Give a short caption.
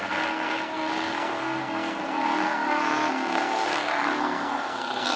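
Car engine held at high revs, its pitch wavering up and down without letting off.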